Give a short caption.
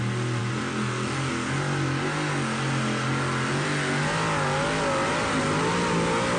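Supercharged engine of a two-wheel-drive pulling truck running hard under load as it drags a weight-transfer sled.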